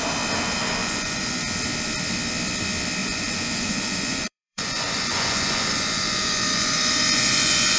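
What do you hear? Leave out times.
A 72 kHz ultrasonic transducer running submerged in a plastic tub of water gives a steady hiss with several steady high tones.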